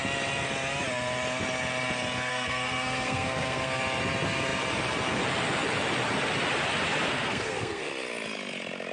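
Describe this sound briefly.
Stihl MS 382 two-stroke chainsaw ripping lengthwise through a log at full throttle.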